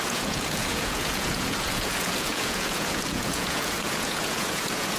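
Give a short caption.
Steady rain falling.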